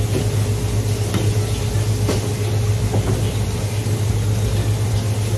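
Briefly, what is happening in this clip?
Steady low machine hum, with a few faint knife taps on a plastic cutting board as small fish are cut open.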